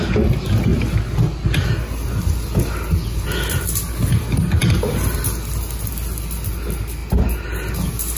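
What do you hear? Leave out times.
A hand-cranked Revenge fly reel being wound in, pulling a fly-covered sticky ribbon onto its spool: irregular rattling and crackling.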